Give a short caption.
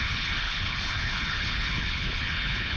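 A steady hiss.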